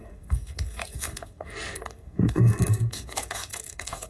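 A sealed plastic photocard packet being torn open and handled: crinkling plastic with a run of small clicks and crackles.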